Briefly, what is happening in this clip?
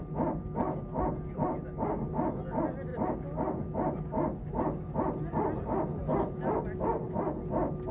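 Airbus A320 power transfer unit (PTU) barking.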